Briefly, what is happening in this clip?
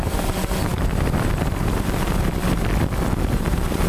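DJI Phantom quadcopter's motors and propellers whining.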